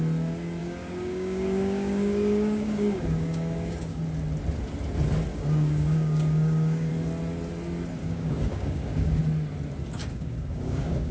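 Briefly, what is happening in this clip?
BMW 318ti race car engine heard from inside the stripped, caged cabin under hard driving.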